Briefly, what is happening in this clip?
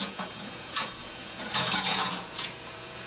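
Commercial deep fryer's filter pump motor running with a steady hum as it pumps filtered oil back into the fryer vat.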